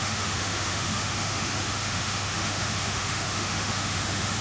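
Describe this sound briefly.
Steady low hum with an even rush of water: koi pond pumps and filtration running continuously.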